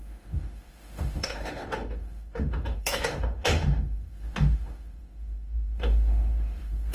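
Plastic clicks and scrapes of a drain plug being screwed back into the bottom of a magnetic central-heating system filter by hand, a few sharp clicks apart, with a louder clatter near the end.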